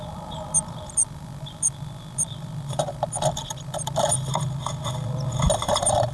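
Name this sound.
bird in nest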